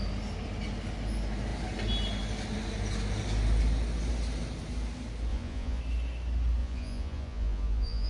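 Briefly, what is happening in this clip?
Steady low rumble of road traffic, with a few short high chirps or toots scattered through it.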